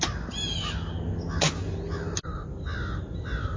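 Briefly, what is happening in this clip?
Spring-powered bolt-action M40A3 airsoft sniper rifle firing repeatedly.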